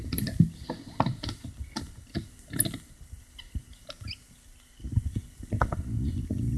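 Handling noise from a handheld phone camera: scattered light clicks and taps with low rumbling, the rumbling steadier from about four and a half seconds in.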